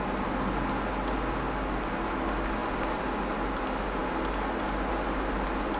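Scattered light clicks of a computer mouse and keyboard, a few at a time with a quick cluster near the end, over a steady background hiss.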